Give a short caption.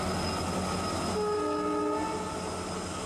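An Indian Railways WDP-4D diesel locomotive, with its EMD 16-cylinder two-stroke engine, approaching and running past at the head of an express, its engine hum building as it nears, under steady squealing from the wheels as the train slows to a halt.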